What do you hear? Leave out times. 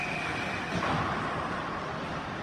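Ice hockey rink during play: a steady wash of arena and skating noise, with a few sharp clacks of sticks and puck.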